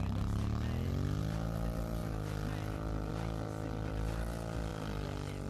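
ATV engine revving up over about the first second and a half, then held at steady high revs as the quad ploughs through deep snow.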